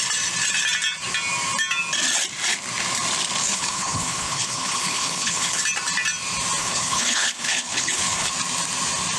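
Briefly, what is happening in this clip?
Coal-fired live steam locomotive hissing steadily while being raised to steam, with scattered metallic clinks and knocks.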